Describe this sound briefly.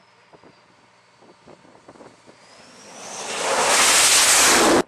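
Approaching aircraft's engines.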